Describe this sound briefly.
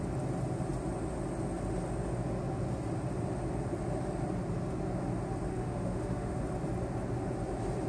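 Steady driving noise heard inside a moving taxi's cabin.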